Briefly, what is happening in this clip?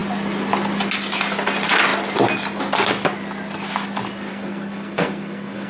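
Paper pages of a printed instruction manual being handled and turned by hand, in several short rustling bursts.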